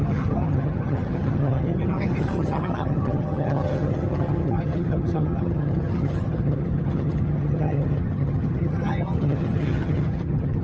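Engine and road noise of a moving vehicle heard from inside its cab: a steady, loud low rumble.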